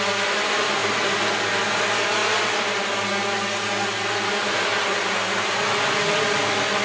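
Six-rotor drone hovering, its propellers giving a steady whir with several held pitched tones.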